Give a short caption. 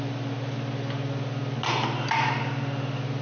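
Irregular metal clinks and taps, about a dozen, as an air compressor's new pressure switch is threaded onto a short pipe nipple on the tank and turned with a hand tool. A steady low hum runs underneath.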